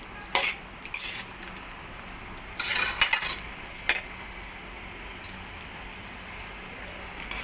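Metal spatula scraping and clinking against an aluminium kadai as cooked rice is tossed and mixed, in a few short strokes: one about half a second in, a quick cluster around three seconds, another a second later and one near the end.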